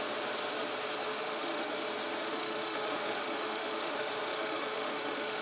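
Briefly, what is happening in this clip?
Logan metal lathe running steadily while turning a 2-inch aluminum rod, a continuous machine sound with several steady tones, and a few faint ticks early on.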